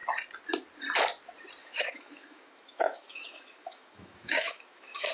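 Footsteps through tall grass and weeds, with stems brushing and crunching underfoot in irregular soft strokes about once a second.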